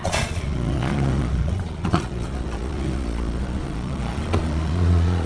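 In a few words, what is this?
vehicle engine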